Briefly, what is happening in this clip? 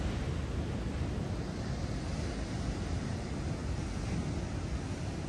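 Swollen river in flood pouring over a weir and churning downstream: a steady, dense rush of water.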